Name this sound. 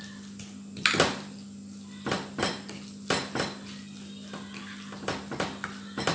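spoon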